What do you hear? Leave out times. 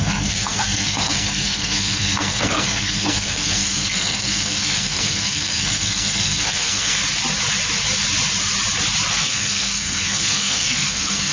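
Raw chicken pieces frying in hot oil in a stainless steel pot, a steady sizzle, stirred with a wooden spatula that gives a few faint scrapes and taps.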